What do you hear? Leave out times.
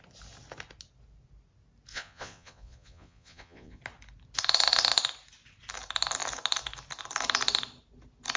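White glue squirted out of a squeezed rubber balloon through a small nozzle, wet spluttering squirts as glue and air push out.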